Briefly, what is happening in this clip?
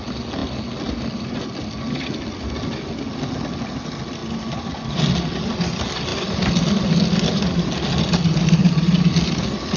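Motorized Lego train running steadily along plastic track.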